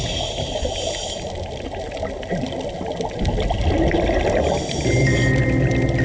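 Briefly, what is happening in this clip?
Underwater sound of scuba divers' exhaled bubbles gurgling and rumbling, muffled by the camera housing.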